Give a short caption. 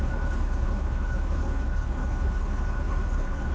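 Double-decker bus in motion, heard from inside on the upper deck: a steady low engine and road rumble with a constant thin whine running over it.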